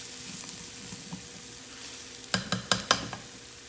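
Diced onion sizzling in hot oil in a non-stick skillet, stirred with a silicone spatula as it softens to translucent. About two and a half seconds in comes a quick run of four or five sharp knocks.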